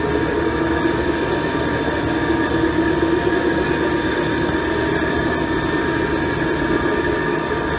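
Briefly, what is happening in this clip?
G scale model freight train running along garden track: a steady hum and rumble of the wheels and drive with a few held tones, slowly getting quieter.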